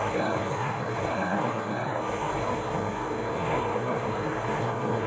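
Bosch BGS21X320 bagless canister vacuum cleaner running steadily with a constant whine, its floor head pushed back and forth across a hard laminate floor.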